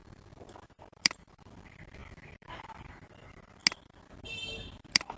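Three sharp computer-mouse clicks, spaced a second or more apart, over faint room noise.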